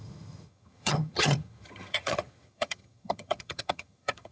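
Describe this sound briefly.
Buttons on an office desk phone's keypad pressed one after another: a quick, uneven series of about fifteen short plastic clicks, the first two the loudest, starting after a moment of quiet room tone.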